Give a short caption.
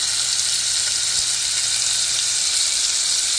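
Seasoned shrimp sizzling in avocado oil in a frying pan: a steady frying hiss.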